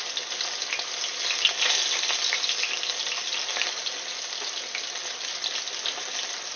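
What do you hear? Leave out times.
A breaded flounder fillet frying in hot vegetable oil.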